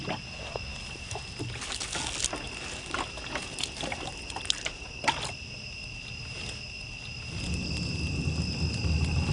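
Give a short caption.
Night insects, such as crickets, trilling steadily on one high note, with scattered snaps and crackles of dry branches.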